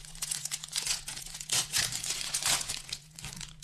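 Clear plastic wrapper of a hockey card pack crinkling and tearing as it is pulled open by hand, in a run of quick crackles, loudest about two seconds in.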